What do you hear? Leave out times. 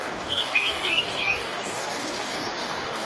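Outdoor nature ambience: a steady rush of flowing water.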